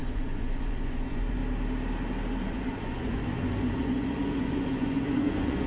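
Diesel engine of a wheeled backhoe loader running steadily, heard from inside the cab while the machine is driven and steered. The engine note rises a little about three and a half to four and a half seconds in.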